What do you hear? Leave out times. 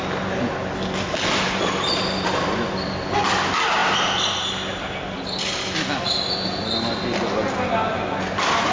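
Badminton rally in a large hall.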